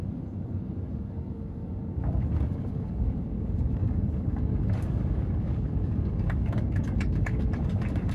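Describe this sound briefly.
Cabin noise of an Airbus A320-family airliner on final approach: a steady jet engine drone with a faint steady whine.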